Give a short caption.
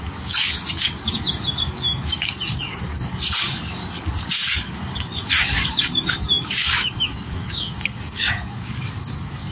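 Birds chirping in short high calls, over a dozen or so sharp, irregular scuffs and swishes from a person's footwork and arm movements in a kung fu form on a hard court.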